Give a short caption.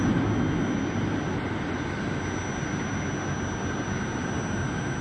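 Steel-bar induction hardening and tempering line running: a steady, loud machinery roar with a thin, high-pitched steady tone held throughout.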